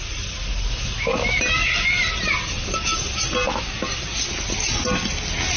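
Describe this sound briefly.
Metal spatula scraping and clinking against a metal wok and a steel bowl as fried potato wedges are scooped out of the oil, a series of separate sharp clinks.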